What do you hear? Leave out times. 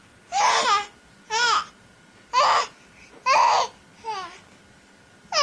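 Infant cooing and babbling.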